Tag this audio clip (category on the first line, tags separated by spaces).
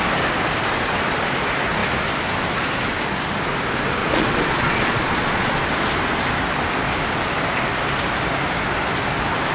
Sound effects > Natural elements and explosions
thundershower weather thunderstorm typhoon